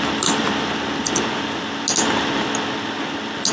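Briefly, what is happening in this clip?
Computer mouse and keyboard clicks: about twenty short, sharp clicks at irregular intervals, often in close pairs, over a faint steady low hum.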